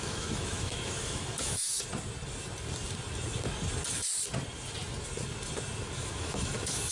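Pneumatic hog ring gun firing three times, about two and a half seconds apart, each shot a sharp click with a short hiss of air as it clinches a hog ring through the seat cover.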